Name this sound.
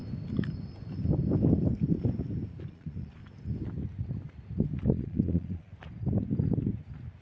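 wind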